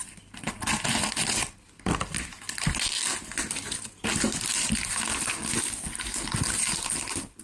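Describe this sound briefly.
Paper parcel packaging being crumpled and torn by hand, in irregular rustling bursts with short pauses between them.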